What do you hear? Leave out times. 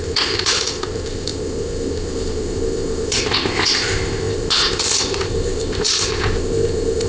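Scattered short metallic clicks and clinks of a torque wrench and socket being handled and fitted onto the valve body bolts of a 700R4 transmission, over a steady low hum.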